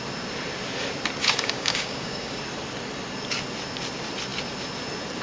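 Paring knife cutting strawberries over a bowl: a few short soft clicks and taps, a cluster of them about a second in and one more a little past the middle, over a steady background hiss.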